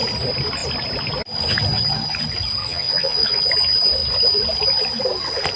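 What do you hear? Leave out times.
Water trickling and splashing down the tiers of a stone garden fountain. A steady high insect drone runs over it.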